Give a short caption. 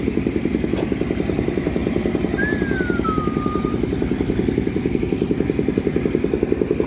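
An engine idling steadily with a low, rapid pulsing rumble.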